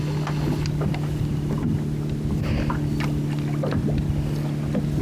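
A boat's motor humming steadily, with scattered light clicks and knocks.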